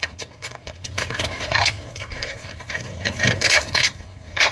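Live shrimp flicking and splashing in a shallow plastic basin while hands pull them out of a mesh net: irregular clicks and rustling, with louder short bursts about two, three and a half and four and a half seconds in.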